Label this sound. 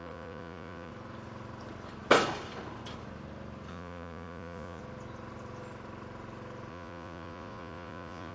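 pile driver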